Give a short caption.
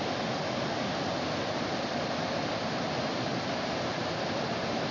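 Muddy floodwater rushing down a swollen creek in a steady, loud roar of water.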